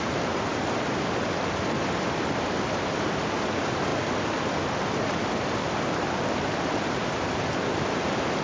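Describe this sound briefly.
Creek water rushing steadily over a small cascade and riffle between boulders.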